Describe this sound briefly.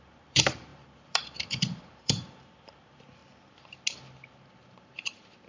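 Fixed-blade D2 steel knife cutting and shaving dry mahogany, a hardwood: irregular sharp cutting and crackling strokes.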